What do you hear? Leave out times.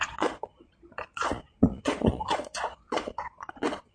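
Close-miked mukbang eating: a man chewing and biting spicy meatballs and raw leafy greens, with many short crunchy, wet mouth sounds.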